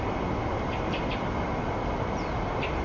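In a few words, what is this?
bird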